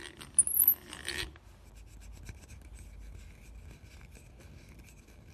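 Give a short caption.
Metal hand file rasping across a wooden stick, in bursts of quick back-and-forth strokes separated by short pauses.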